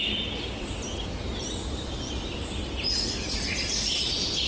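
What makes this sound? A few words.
birds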